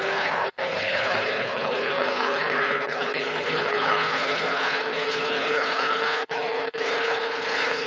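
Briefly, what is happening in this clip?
Racing powerboat engines running at full speed.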